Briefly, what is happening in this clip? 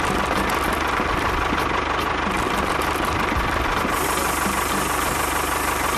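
Small motor of a miniature DIY tractor running steadily, a rough mechanical rattle under a constant high hum.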